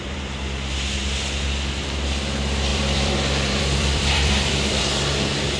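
Steady low engine hum, growing a little louder about halfway through and easing off near the end.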